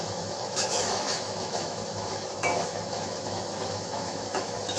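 Okra curry with mustard paste sizzling in a steel karahi as its cooking water nearly cooks off, with a spatula scraping and tapping against the pan a few times.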